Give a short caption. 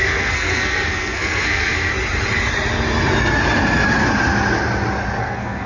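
MARC bilevel commuter train passing close at speed.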